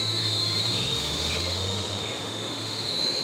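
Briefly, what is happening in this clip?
Syma X5C toy quadcopter's four small brushed motors whining in flight. The whine is high and continuous, its pitch rising and dipping as the throttle changes.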